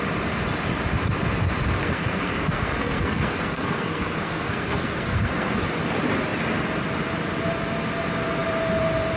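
Steady outdoor background noise: a hiss with scattered low rumbling thumps, and a faint held tone coming in at about seven and a half seconds in.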